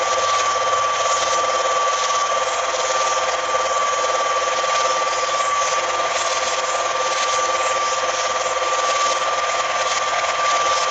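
Film projector running: a steady whir with a constant high whine and a fine mechanical rattle.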